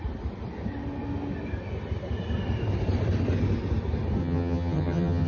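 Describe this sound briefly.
Poorva Express passenger train running through at speed.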